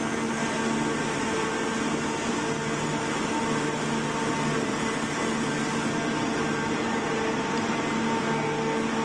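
The Grand Éléphant's diesel engine and hydraulic drive running as the mechanical elephant walks: a constant machine drone with a steady whine.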